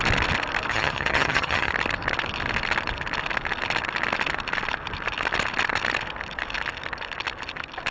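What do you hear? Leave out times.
Wind and road noise on the microphone of a bicycle-mounted camera during a ride, broken by frequent knocks and rattles.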